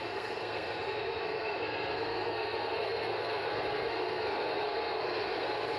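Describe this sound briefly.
Huina 583 radio-controlled wheel loader running.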